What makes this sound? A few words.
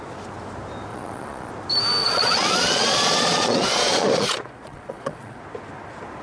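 cordless drill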